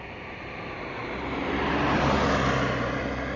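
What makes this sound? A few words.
vehicle engine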